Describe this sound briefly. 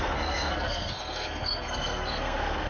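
Class 156 Super Sprinter diesel multiple unit running past at low speed: its underfloor diesel engines run steadily under the rumble of wheels on the rails. Thin high-pitched squeals come and go a few times.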